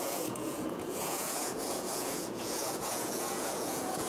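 Whiteboard eraser wiping marker writing off a whiteboard: a dry rubbing swish in repeated back-and-forth strokes, about two a second.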